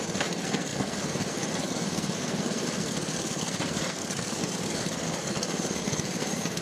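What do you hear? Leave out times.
Small engine of a rail track car (jigger) running steadily as the car travels along the rails.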